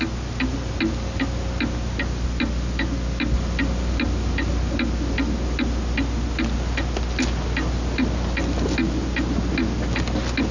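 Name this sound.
clock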